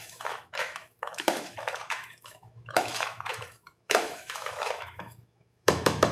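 Boiled black chickpeas, potato and onion being tossed and mixed by hand in a plastic bowl: irregular bursts of rustling and shuffling. Near the end comes a quick run of knocks against the bowl.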